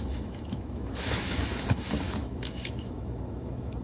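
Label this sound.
box cutter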